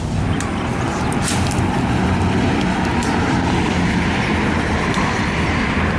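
Road traffic going by: a steady rush of passing vehicles that swells a little around the middle, with a few faint sharp clicks.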